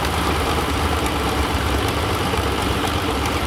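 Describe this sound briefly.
Antique pulling tractor's engine idling steadily, hooked to the weight-transfer sled before a pull.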